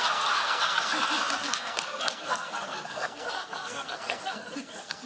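A studio audience laughing hard, a crowd of many voices, slowly dying down toward the end.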